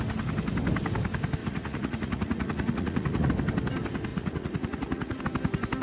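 Helicopter rotor chopping in rapid, even beats, about ten a second, over a steady low rumble, heard from outside the open doorway in flight.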